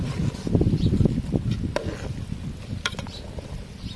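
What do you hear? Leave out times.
A metal ladle stirring soup in a large aluminium pot, with a few sharp clinks as it knocks against the pot, over a low rumbling background.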